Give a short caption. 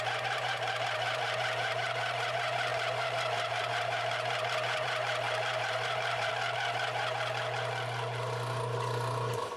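Milling machine running an end mill through a pass on a metal crosshead workpiece: a steady motor hum under a loud, fast-warbling pitched cutting whine.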